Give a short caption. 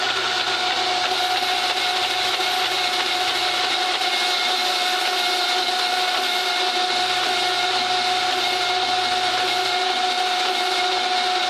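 Cylinder-honing machine running, its hone turning and stroking inside a freshly sleeved cylinder bore of a Mitsubishi 4D31 diesel block to bring it to piston clearance.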